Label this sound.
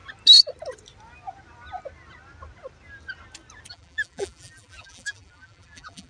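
grey francolin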